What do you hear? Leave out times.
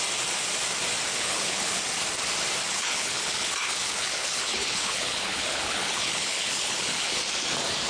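Pork belly and kimchi sizzling steadily on a hot grill pan.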